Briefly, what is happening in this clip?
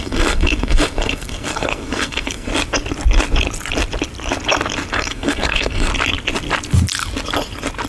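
Close-miked crunchy bites and chewing of a fried Korean corn dog's crisp coating, with many small irregular crackles.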